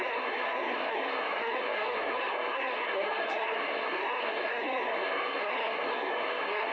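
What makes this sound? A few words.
radio static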